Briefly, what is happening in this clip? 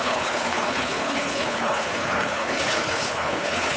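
Bucket truck's engine running steadily, its pitch rising and falling several times, with a few brief noisy bursts over it.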